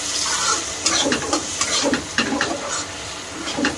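Metal spatula scraping and stirring frying onions and spices in a kadhai, with irregular scrapes against the pan over a light sizzle.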